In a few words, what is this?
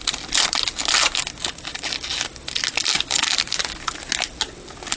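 card pack wrapper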